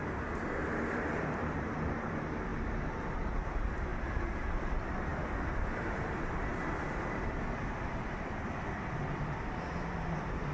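Steady city street traffic noise: a dense, even hum of road vehicles. In the last few seconds a low engine note holds a steady pitch.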